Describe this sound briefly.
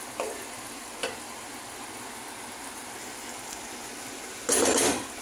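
Wooden spatula stirring and scraping ground pork and onions in a nonstick frying pan: scattered light taps over a faint sizzle.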